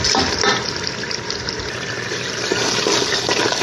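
Ground spices frying in hot oil in a metal pot, a steady sizzle, with two sharp knocks of a wooden spoon against the pot about half a second in. From about three seconds in, the spoon scrapes and taps lightly as it stirs.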